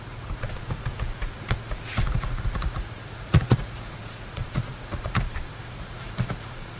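Typing on a computer keyboard: irregular key clicks, the loudest about halfway through, over a faint low steady hum.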